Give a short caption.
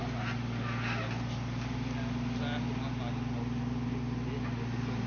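Mini excavator's diesel engine running steadily while it digs.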